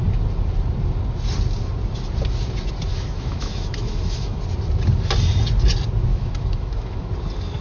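Low steady rumble of a car driving slowly on a dirt road, heard from inside the cabin, with scattered light rattles and crackles, the heaviest about five seconds in.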